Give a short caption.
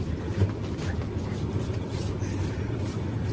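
Supermarket ambience.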